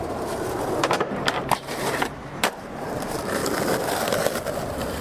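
Skateboard wheels rolling over rough concrete, with several sharp clacks of the board hitting the ground, the loudest about two seconds in.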